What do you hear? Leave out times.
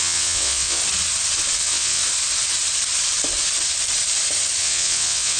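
Chopped onions sizzling in hot mustard oil in a wok as they start frying toward golden. A steady frying hiss, with a few strokes of the spatula against the pan as the onions are stirred.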